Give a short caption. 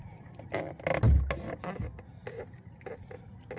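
Irregular clicks and scrapes as a small shell is worked open in the hands.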